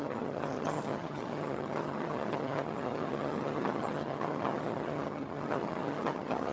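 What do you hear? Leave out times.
Oigawa Railway Ikawa Line passenger train running, heard from inside the carriage as it crosses a steel truss bridge: a steady rumble of wheels on rail with frequent sharp clicks.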